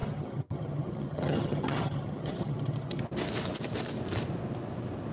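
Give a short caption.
Clattering clicks and knocks of kitchen items being handled and set down on a stainless steel counter, in several quick runs, over a steady background hum.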